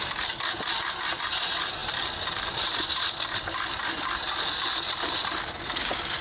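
Spring-driven hose reel retracting its hose, the drum turning under spring tension with the latch pawl clicking rapidly over the ratchet. The clicking thins out near the end as the drum slows.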